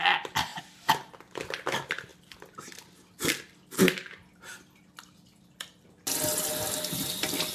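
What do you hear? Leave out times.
Scattered short crunching and throat sounds from eating spicy chips.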